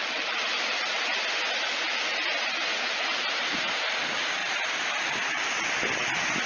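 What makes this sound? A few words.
waterfall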